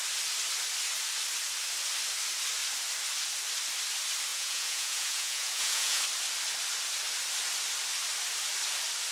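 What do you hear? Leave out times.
Small waterfall pouring down a rock face and splashing onto the rocks below, a steady hiss of falling water.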